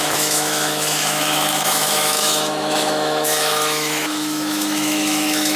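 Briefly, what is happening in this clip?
Jointer (surface planer) running with a steady motor hum while its cutterhead planes small oak pieces.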